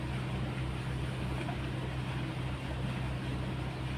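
Steady low motor hum, unchanging in pitch and level.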